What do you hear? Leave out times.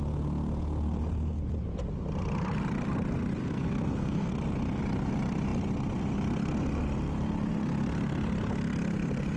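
Racing kart engine running hard, heard from on board the kart.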